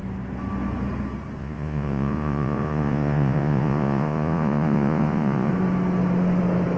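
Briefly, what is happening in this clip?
Heavy diesel earth-moving plant, big motor scrapers and a crawler tractor, running at work.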